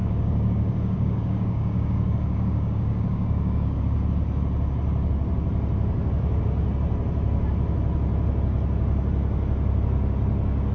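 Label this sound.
truck engine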